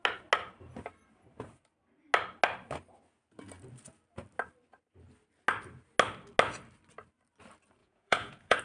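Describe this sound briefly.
Carving chisel being tapped into a wooden board while cutting a flower design, giving many sharp taps at an irregular pace, often in quick runs of several.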